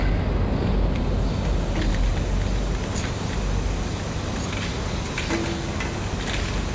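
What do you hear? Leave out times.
Steady low machinery hum of a milking parlor, with scattered short clicks and knocks of milker units being fitted onto the wash cups.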